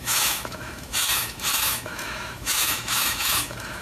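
Short puffs of breath blown through a straw onto wet acrylic pour paint, pushing it out into wispy edges. About six puffs, some in quick pairs.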